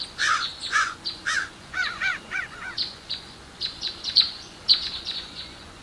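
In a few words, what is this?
crow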